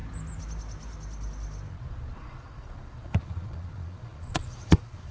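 A football being kicked: three short sharp thuds in the second half, the last the loudest, over a low steady rumble.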